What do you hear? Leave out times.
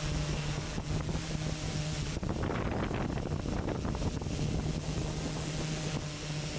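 A multirotor drone's motors and propellers whining steadily, the pitch shifting now and then as it manoeuvres, with wind noise on its on-board microphone.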